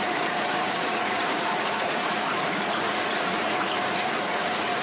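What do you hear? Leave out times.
Steady rush of aquarium water circulating.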